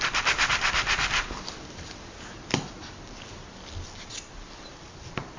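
Plastic fluted round pastry cutter twisted into rolled pie dough: a quick rasping rub of about ten strokes a second for just over a second, followed later by two light knocks.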